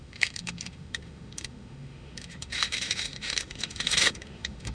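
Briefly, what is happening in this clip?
Protein-bar wrapper crinkling and rustling in the hand: a few scattered crackles.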